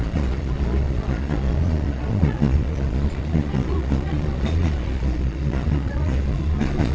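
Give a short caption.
Kotoden Kotohira Line electric train running along the track: a steady low rumble, with irregular clacks of the wheels over rail joints.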